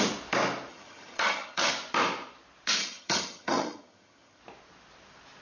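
Hammer driving nails into a wooden board: nine sharp blows in three quick sets of three, then a faint tap near the end.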